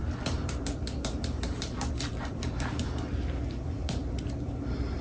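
A spice shaker bottle being shaken over fish fillets, making a run of faint quick clicks, about five or six a second, that thin out and stop about four seconds in.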